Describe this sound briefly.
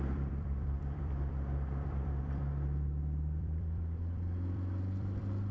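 Car engine running under way.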